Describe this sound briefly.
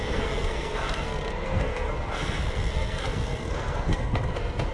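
Wind rushing and buffeting on a GoPro's microphone, with tyre and road noise, as a bicycle descends fast.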